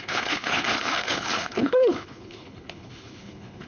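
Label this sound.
plastic pouch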